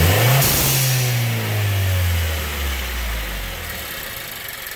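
A Nissan Juke Nismo RS's turbocharged 1.6-litre four is revved once. As the throttle shuts about half a second in, the GFB blow-off valve vents to atmosphere in a loud hiss that fades over a second or two. The revs then fall slowly back toward idle, and the valve closes just before idle.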